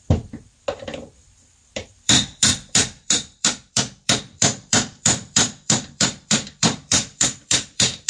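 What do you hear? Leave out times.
Ball peen hammer tapping on a socket to drive a floating wrist pin out of a piston. A few scattered knocks come first.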